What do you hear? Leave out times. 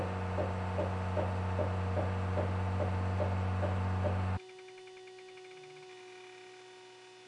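International dump truck's engine running and revving as the truck backs up.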